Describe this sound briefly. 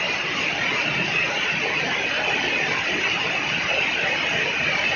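Heavy rain pouring steadily onto garden foliage and a shade-net pergola: a dense, even hiss.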